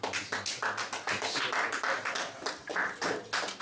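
A few people clapping their hands: a quick, irregular run of sharp claps that thins out near the end.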